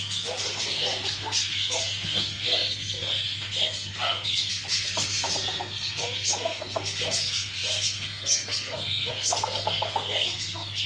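Aseel chickens (a rooster, hens and chicks) clucking in short, scattered calls while moving about loose, over a constant high-pitched chirping of small birds.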